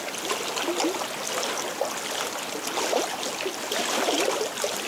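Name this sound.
lake waves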